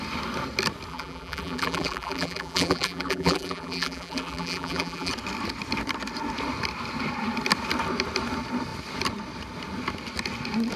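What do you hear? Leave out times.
Dog sled running over a packed snow trail behind its dog team: the steady scrape and hiss of the runners.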